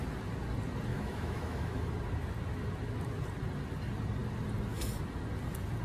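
Steady rumble of street traffic, with a brief faint rustle about five seconds in.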